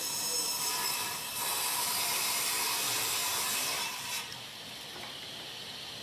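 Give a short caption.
Table saw ripping the rough edge off an old barn board, the blade cutting steadily through the wood.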